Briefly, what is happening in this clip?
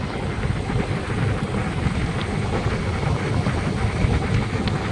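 Steady low rumble of wind and road noise from a vehicle moving along a highway, with wind buffeting the microphone.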